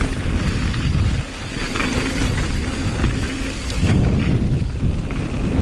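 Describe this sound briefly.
Wind rumbling across a POV camera's microphone while a mountain bike rolls downhill over a wet, muddy trail, with scattered clicks and rattles from the bike.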